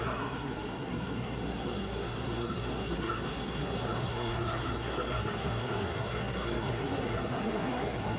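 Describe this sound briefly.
Osaka Metro 23 series subway train pulling out of an underground station. Its traction-motor whine rises steadily in pitch as it accelerates, over a continuous rumble of wheels on track.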